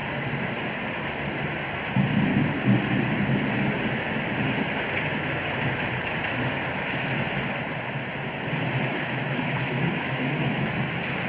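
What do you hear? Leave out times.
Model trains running on the layout.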